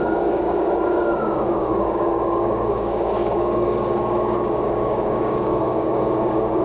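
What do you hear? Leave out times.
LiAZ 5292.67 city bus heard from inside the passenger cabin while driving: a steady drivetrain whine of several tones over a low engine drone.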